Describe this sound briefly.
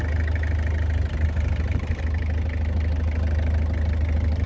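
Toyota 3L 2.8-litre four-cylinder diesel in a 1995 HiAce idling steadily just after a cold start, with a low steady hum and rapid fine ticking of diesel clatter. It runs evenly, a good sound from a healthy engine.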